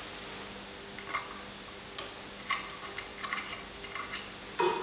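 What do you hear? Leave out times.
Light metal clicks and taps as a small metal cover plate and its bolts are handled and fitted against a lathe's housing.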